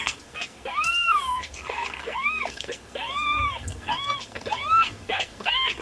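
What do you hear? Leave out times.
Young kittens mewing again and again.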